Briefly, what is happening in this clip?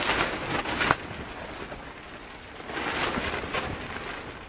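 Rain pattering on a tarp shelter in gusty wind, the noise swelling and falling.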